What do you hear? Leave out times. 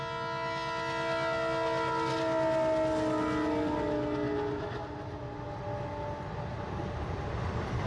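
Diesel-electric WDM-3A locomotive's multi-tone horn sounded in one long blast whose pitch drops as it goes by. After the horn stops, the express's coaches roll past with a steady rumble and clickety-clack of wheels over the rail joints.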